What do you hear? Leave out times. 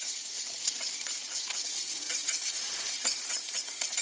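Glutinous rice sizzling in a hot steel wok while a metal spatula scrapes and tosses it, with many small clicks of metal on metal.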